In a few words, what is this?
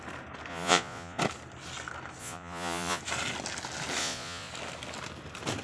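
knocks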